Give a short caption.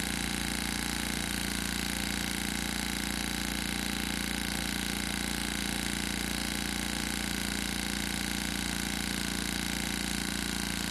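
Gasparin GM 120 CO2 model aircraft engine running continuously at high speed with a steady buzzing whine.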